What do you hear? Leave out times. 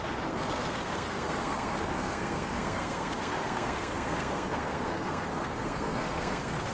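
A Bajaj Pulsar 220F's single-cylinder engine running under a steady rush of wind noise as the motorcycle rides along.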